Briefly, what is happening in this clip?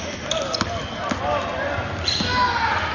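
A basketball bouncing on a hardwood gym floor during play, the bounces ringing in a large gym. Indistinct voices of players and spectators run throughout.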